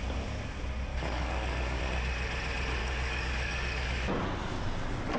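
Engine idling with a steady low drone: a 2018 BMW X6 M's twin-turbo V8, in for a misfire and rough running. The drone changes to a different hum about four seconds in, and a short loud noise comes near the end.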